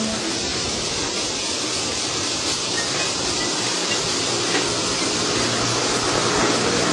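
A steady, even rushing noise with no clear pitch and no distinct events.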